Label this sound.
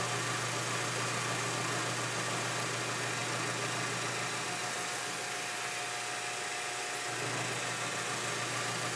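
drill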